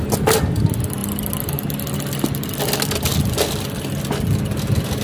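An unpowered walk-behind lawn mower being wheeled over a concrete driveway: a sharp knock about half a second in, then light clicking and rattling from the wheels and frame, over a steady low hum.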